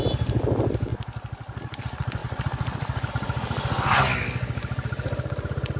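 Motorcycle engine running steadily, getting louder as the bike passes close by about four seconds in, with a short rush of noise at the pass.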